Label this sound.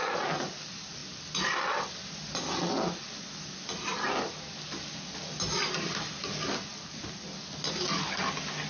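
deep frying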